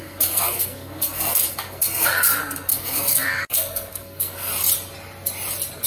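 Metal Y-peeler scraping the skin off a snake gourd in short repeated strokes, about one a second, with a brief break about three seconds in.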